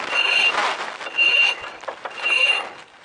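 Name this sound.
wire cable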